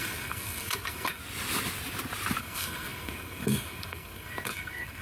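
A rifle and kit being handled and lifted out of a truck's back seat: a few sharp clicks and knocks, two about a second in and two more later, over a low steady background.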